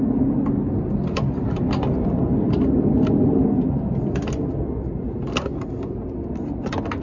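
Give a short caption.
Ratchet wrench clicking as a bolt is turned out.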